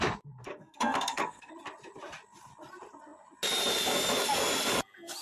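A few knocks and clicks of handling, then a 10.8 V cordless drill boring through thin sheet metal for about a second and a half, cutting off suddenly.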